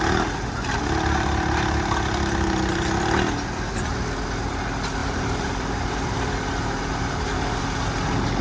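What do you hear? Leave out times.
Old crawler crane digging with a clamshell bucket: its engine runs steadily, rising and falling in loudness as it takes up and lets off load.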